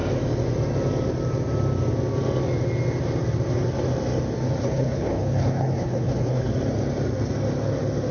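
ATV engine running steadily under way on a rough dirt trail, heard from the machine the camera is mounted on.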